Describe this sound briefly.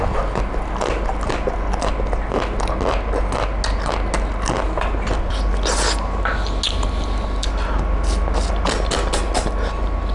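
Close-miked eating by hand: fingers working through mutton curry and rice, crunchy bites of raw green beans and chewing, with many short sharp clicks throughout.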